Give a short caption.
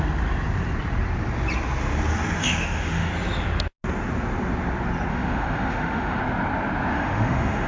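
Steady city street traffic: cars driving past along the road.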